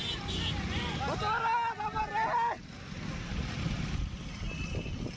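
A long, drawn-out shouted slogan call from the riders, over the steady low rumble of many motorcycles riding together. The sound cuts off abruptly near the end.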